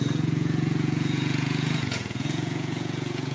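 A small engine running with a steady, low, pulsing drone. It dips briefly a little after one and a half seconds in, picks up again and fades near the end.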